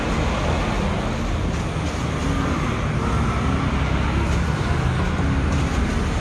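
Steady road traffic noise from a busy street: the constant sound of passing vehicles, with no single event standing out.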